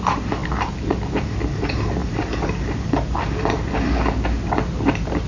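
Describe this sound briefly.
A person chewing and biting into a moist vegan mushroom burger, making irregular wet mouth clicks and smacks throughout.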